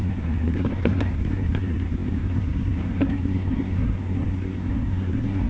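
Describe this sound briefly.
Moto Guzzi Stelvio's transverse V-twin engine running steadily under light throttle over rough gravel.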